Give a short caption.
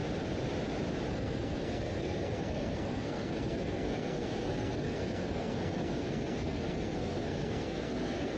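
Steady loud rushing of a swollen, flood-high river, its muddy water churning in rapids.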